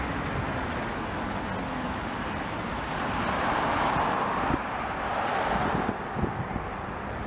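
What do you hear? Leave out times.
Trams running on street track amid road traffic, a steady rumble.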